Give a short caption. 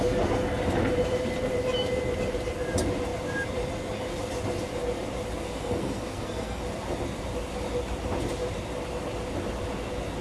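Running noise inside a Taiwan Railway EMU400 electric commuter train car under way. A steady rumble and a steady hum run throughout.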